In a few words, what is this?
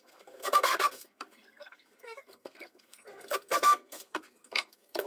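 drill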